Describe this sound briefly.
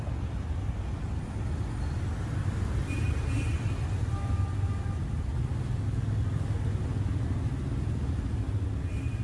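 City street traffic dominated by motorbikes and scooters running past, a steady low rumble of many small engines.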